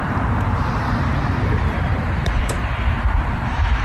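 Steady background hiss with a fluctuating low rumble, and two faint high ticks about two and a half seconds in.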